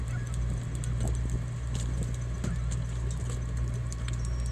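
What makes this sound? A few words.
boat engine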